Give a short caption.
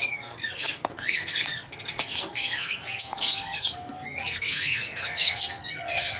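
Many small cage birds chirping and squawking without pause in a busy aviary chorus, with short lower calls repeating underneath.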